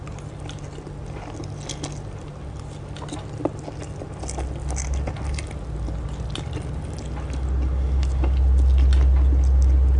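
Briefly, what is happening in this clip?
Close-miked chewing and slurping of spicy instant noodles.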